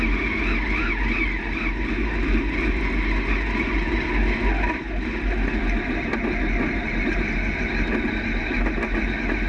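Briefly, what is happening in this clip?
Dirt late model stock car's V8 engine heard from inside the cockpit, running steadily at part throttle.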